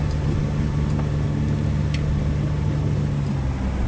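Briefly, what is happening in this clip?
Sailboat's inboard diesel engine running steadily.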